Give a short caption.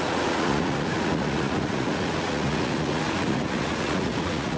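Ocean surf breaking and washing up a sandy beach in a steady, loud rush, with wind buffeting the microphone.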